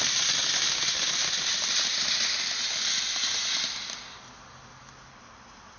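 Ground fountain firework spraying sparks: a loud steady hiss with scattered crackles, which dies away about three and a half seconds in as the fountain burns out.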